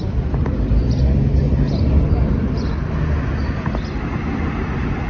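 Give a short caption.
Steady low city-street rumble.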